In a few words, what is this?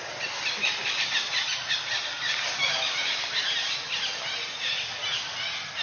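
forest ambience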